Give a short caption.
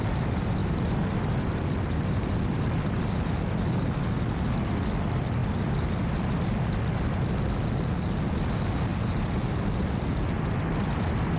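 Single-engine biplane's propeller engine running steadily in level flight, heard from outside on the fuselage with heavy wind rush over the microphone. The sound is loud and unchanging throughout.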